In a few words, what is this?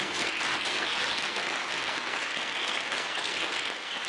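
applause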